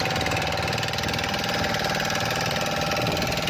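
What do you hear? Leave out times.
A small fishing boat's engine running steadily under way, with a constant rush of wind and water over it.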